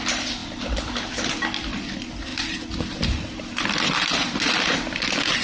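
Paper tissues crinkling and rustling as they are handled and pulled from a box, densest in the last two seconds. Under it a steady low hum stops about three and a half seconds in.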